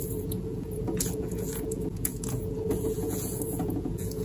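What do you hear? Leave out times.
Large wet chanterelle mushrooms being squeezed and pulled apart by hand while they are washed: soft, wet squishing and crackling made of many small irregular clicks, over a steady low background noise.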